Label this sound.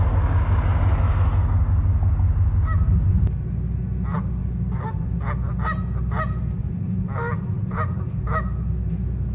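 goose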